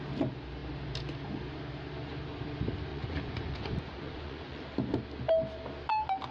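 Steady low background hum with a few light knocks from a spool of solder wire being handled and set down on a tabletop, and a few brief pitched pings a little after the middle.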